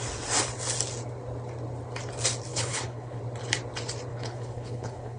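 Shirt tags and their fasteners being pulled off by hand: a few short scratchy rustles and small sharp ticks.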